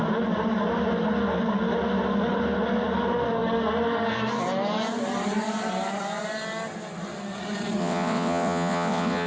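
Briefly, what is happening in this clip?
A pack of KZ2 shifter karts' 125cc two-stroke engines revving together on the grid, a dense, wavering blare of many engines.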